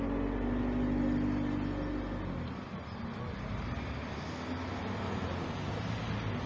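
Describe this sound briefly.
Motor vehicle engine running and passing close by.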